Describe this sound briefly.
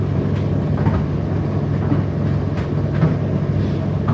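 Indesit IDC8T3 condenser tumble dryer running mid-cycle: a steady low motor and fan hum with frequent irregular light clicks throughout.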